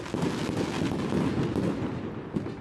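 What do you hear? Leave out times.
Fireworks display going off overhead: a dense, rapid run of bangs and crackling pops.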